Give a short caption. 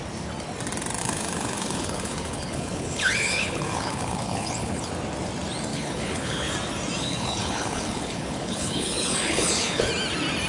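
Underwater hydrophone recording of a pod of orcas under sea ice, played back over loudspeakers: many whistles and calls gliding up and down in pitch, overlapping.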